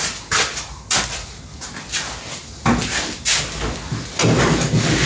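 A handful of sharp knocks and bumps with rustling of clothing, denser near the end, as a person moves close to the microphone and sits down in a leather office chair.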